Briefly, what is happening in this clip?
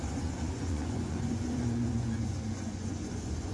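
Hyundai crawler excavator running and working, a steady low diesel drone under load.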